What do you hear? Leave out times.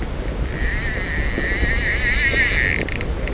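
Fly reel's click-and-pawl ratchet buzzing as line runs through it, the pitch wavering with the spool's speed.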